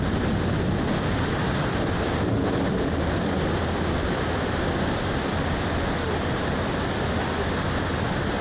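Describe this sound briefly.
Storm wind buffeting the microphone.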